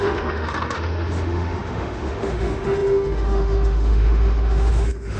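Steady low machine hum of a tyre workshop with a few light clicks and knocks; the hum grows louder about three seconds in and dips briefly near the end.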